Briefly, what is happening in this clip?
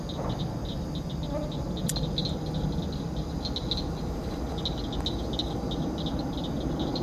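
Night chorus of frogs and insects: rapid high chirping calls repeating in clusters over a steady high drone.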